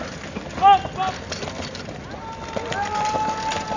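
People calling out over the hoofbeats of a trotting carriage horse: a short, loud shout about a second in, and a long held call over the last second and a half.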